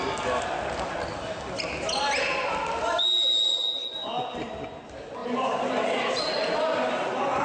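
Indoor handball game heard in an echoing sports hall: players and spectators shouting, the ball bouncing on the court floor, and a referee's whistle blown once for about a second, about three seconds in.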